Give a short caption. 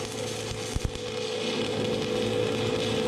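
Stick welder humming steadily while a 1/8-inch 7018 electrode is tapped and struck on steel plate, giving a few sharp clicks and taps.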